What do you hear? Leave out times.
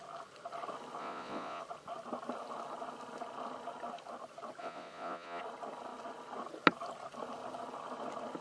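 Underwater sound picked up by a camera below the surface.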